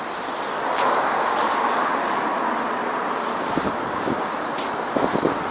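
Outdoor city street noise, with a broad swell of sound about half a second in that fades by the middle, then a few short soft knocks near the end.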